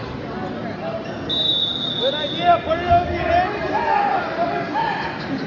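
A referee's whistle blows one steady high blast about one and a half seconds in, lasting about a second, followed by spectators and coaches yelling and a couple of dull thuds of wrestlers hitting the mat, all echoing in a gym.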